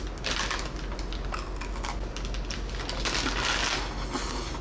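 Crinkling of a chocolate bar's plastic wrapper being handled, in a few short bursts.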